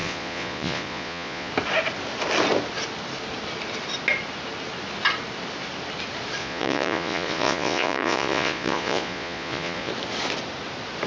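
Handling noise from a hard plastic carrying case with foam inserts: foam rustling and scattered light clicks and knocks as a plastic power adapter and its cable are lifted out and set back in, busiest around six and a half to eight and a half seconds in.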